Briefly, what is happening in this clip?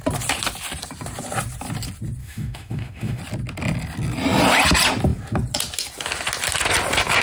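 Paper being rubbed and scraped by hand in irregular strokes.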